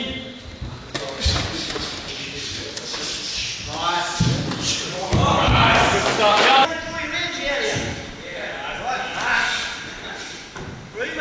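Thuds of gloved punches and kicks landing and bare feet hitting a wooden floor during sparring, echoing in a large hall, with voices in the room.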